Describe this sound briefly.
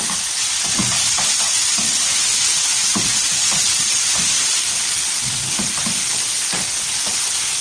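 A tomato and carrot mixture sizzling in a frying pan as it cooks down: a steady hiss dotted with small pops and crackles.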